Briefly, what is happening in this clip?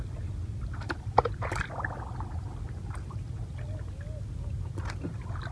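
Splashing and sloshing in shallow muddy water and wet mud as fish are grabbed by hand and dropped into a plastic bucket.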